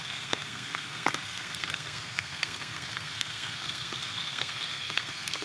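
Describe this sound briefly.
Steady rain with many drops ticking on the surfaces around, and a high-pitched drone that swells and fades throughout.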